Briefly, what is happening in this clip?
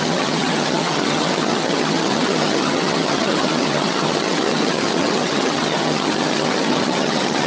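Hailstorm.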